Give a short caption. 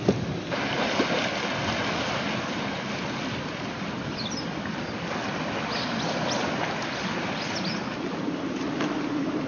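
Steady rushing outdoor noise.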